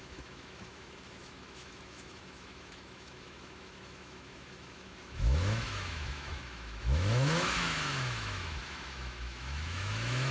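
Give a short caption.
2007 Subaru Outback 3.0R's flat-six through a Ferrita aftermarket exhaust: idling steadily.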